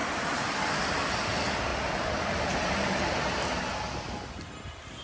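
Road traffic on a city street: the steady rush of a passing car's tyres and engine, which fades about four and a half seconds in.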